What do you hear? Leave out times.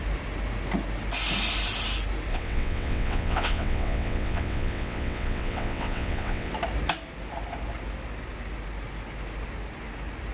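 An electromagnetic sheet metal brake being worked. A low steady hum runs for the first two-thirds and stops at a sharp click.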